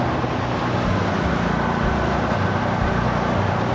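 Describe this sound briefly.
Utility vehicle engine running steadily while driving through flooded trail water, with constant splashing and sloshing of water around the wheels.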